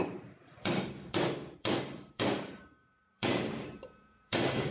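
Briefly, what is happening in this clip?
Seven hard hammer blows on a steel drift rod set in the bore of a power tiller's cooling-fan hub, driving a bearing. Several blows leave a short metallic ring.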